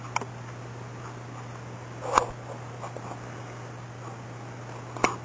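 Cat pawing at a cardboard pizza box: three brief taps about two to three seconds apart, over a steady low hum.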